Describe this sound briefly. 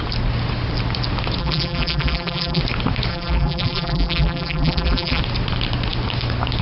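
A cat licking puree cat treat off a plastic treat spoon.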